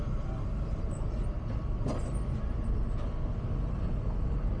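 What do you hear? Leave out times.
Low rumbling outdoor background noise.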